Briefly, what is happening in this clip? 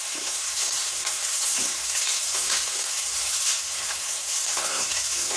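Sliced onion and chopped garlic sizzling in rendered pork fat in a pan, with a spatula stirring and scraping against the pan in scattered clicks.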